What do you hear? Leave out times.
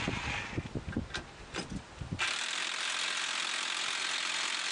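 Corded electric impact wrench running on a bolt at a car's front strut, a dense whir with uneven low hammering.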